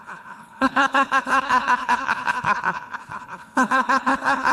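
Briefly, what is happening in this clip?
A high-pitched woman's cackle, the 'hihihi' laugh of a kuntilanak ghost: five bouts of rapid cackling, each trailing off.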